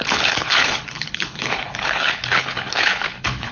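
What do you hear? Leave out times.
Plastic candy wrapper crinkling and tearing as a Milka Bonibon pack is opened by hand.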